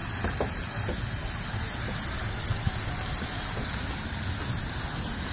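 Steady outdoor background noise: an irregular low rumble under a constant high hiss, with no distinct events.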